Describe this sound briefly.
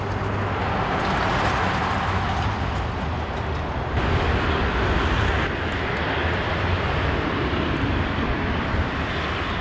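Airbus A380-841's four Rolls-Royce Trent 900 turbofans running at low thrust as the jet taxis, a steady jet rumble and hiss.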